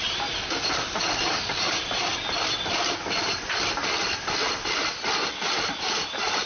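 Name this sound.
hand tool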